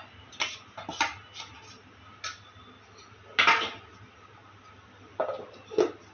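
A steel spoon scraping and clinking against a stainless-steel pan and a steel mixer-grinder jar as a cooked tomato-onion mixture is scraped out, a handful of separate clinks with the loudest clank about three and a half seconds in.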